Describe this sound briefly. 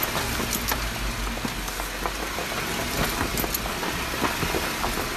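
Jeep driving off-road: a steady low rumble with scattered small knocks and rattles.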